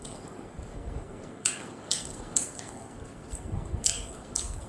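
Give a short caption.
Close-up eating sounds of a person eating by hand: irregular wet smacks and clicks of lips and chewing, about fifteen sharp ones scattered through.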